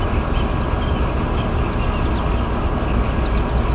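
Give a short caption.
Small birds chirping faintly, many short high chirps scattered throughout, over a steady low rumble of outdoor background noise.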